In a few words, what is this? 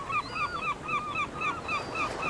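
ocean waves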